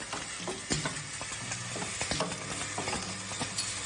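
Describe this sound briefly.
Automatic O-ring assembly machine running, its vibratory bowl feeder and linear feed track rattling small brass valve cartridge parts. The result is a continuous dense clatter, full of small clicks, over a steady low hum.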